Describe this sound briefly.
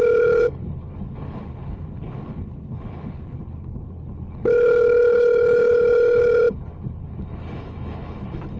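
Wind and rain batter the car throughout.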